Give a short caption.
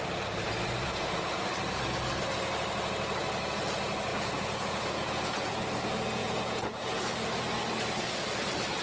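Diesel engine of a small Komatsu crawler bulldozer running under changing load over a steady noisy background.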